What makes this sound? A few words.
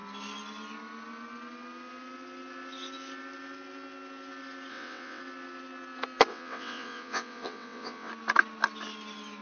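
engine parts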